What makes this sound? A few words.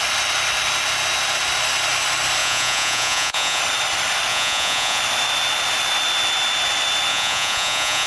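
drill press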